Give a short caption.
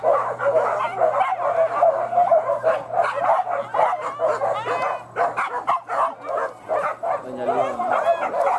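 Many leashed hunting dogs whining and yipping all at once, a steady overlapping din with no pause: the pack is excited and straining to be let loose for the wild boar chase.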